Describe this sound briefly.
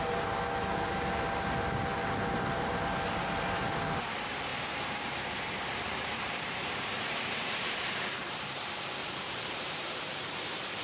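Cappellotto CapStreet road-cleaning suction unit working along the asphalt, a steady loud rushing hiss.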